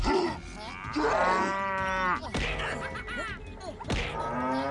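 Buffalo or cow mooing, twice: a long moo about a second in and another near the end, with shorter high-pitched calls between them.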